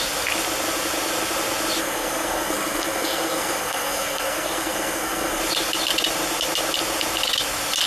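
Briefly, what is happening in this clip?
Small hard clicks and taps of a 3D-printed UV-resin model unicycle's parts knocking together as it is handled and worked in gloved hands.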